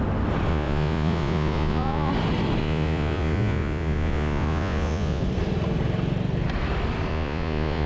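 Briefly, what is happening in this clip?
A Yamaha Grand Filano Hybrid scooter's 125 cc single-cylinder engine pulling out and riding in city traffic, buried in heavy, steady wind and road noise.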